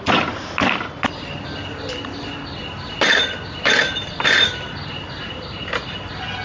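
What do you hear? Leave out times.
Stone pestle pounding dry roasted lentils and sesame in a stone mortar, a quick run of sharp knocks.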